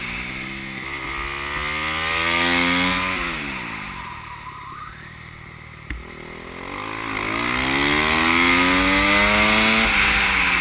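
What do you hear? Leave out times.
Go-kart engine heard onboard, climbing in pitch as it accelerates and dropping as it slows for corners, several times over.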